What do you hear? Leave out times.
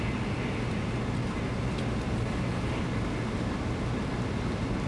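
Steady cabin noise of a Hikari shinkansen bullet train running at about 243 km/h, heard from inside the passenger car: a deep, even rumble with a rushing hiss above it that swells slightly now and then.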